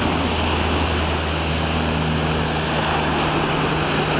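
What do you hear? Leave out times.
Choppy sea and wind on an exposed pier: a steady, dense rushing noise of waves and wind.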